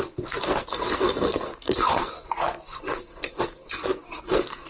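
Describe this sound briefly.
Close-miked biting and crunching of frost-covered frozen ice balls, with chewing between bites.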